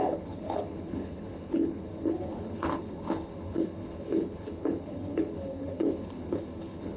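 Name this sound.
slate clay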